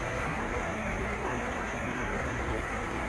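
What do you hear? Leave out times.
Steady air rush over an onboard camera and the whine of a Bixler 2's brushless electric motor (NTM 35-30A, 1400 kV) turning a 9x6 propeller in flight.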